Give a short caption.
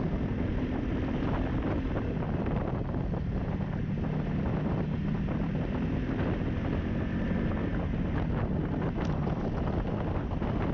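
2015 Polaris Ace 570 SP's single-cylinder engine running under way, its pitch wavering.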